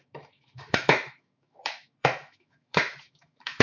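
Sharp clicks and knocks, five or six spread irregularly, from trading-card tins and their metal lids being handled.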